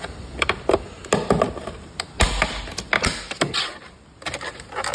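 Plastic mirror-cover clips and a plastic trim tool clicking and knocking against the mirror housing as the clipped-on cover is pried loose. A scattering of sharp clicks, the loudest about two and a half seconds in.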